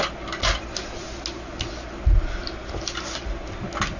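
Scattered light clicks and taps of a 1:24 scale diecast car being picked up off a wooden floor and handled, with a dull thump a little over two seconds in.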